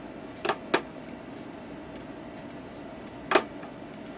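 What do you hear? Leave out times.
Scattered sharp single clicks and short runs of fast ticking from a computer being operated by hand, over a steady hum.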